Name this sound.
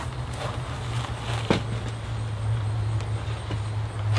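footsteps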